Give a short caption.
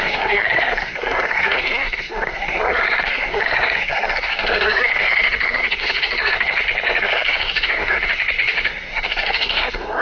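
A chorus of frogs croaking, with many calls overlapping without a break.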